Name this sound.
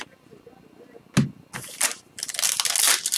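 foil wrapper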